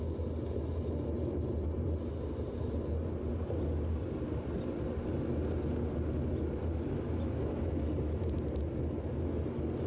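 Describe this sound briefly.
Steady low wind rumble on a bike-mounted action camera's microphone while cycling, mixed with road and tyre noise.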